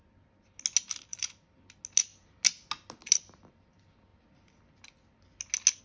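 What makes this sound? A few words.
plastic toy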